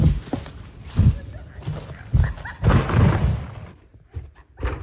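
Large tractor tire thudding and bouncing as it rolls down a grassy slope: a run of uneven heavy thumps, with wind buffeting the microphone until about four seconds in.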